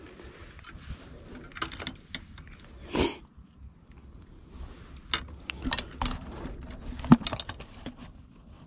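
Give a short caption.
Scattered light clicks and knocks with short rustles from things being handled close to the microphone.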